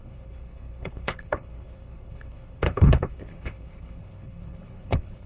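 A few light clicks, then a loud clattering knock about two and a half seconds in, and a single sharp click near the end: hard objects being handled or knocked together.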